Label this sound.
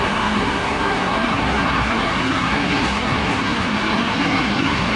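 steam train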